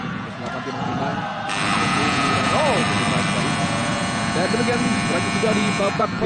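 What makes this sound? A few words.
buzzer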